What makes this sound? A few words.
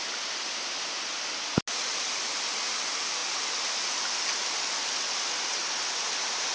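water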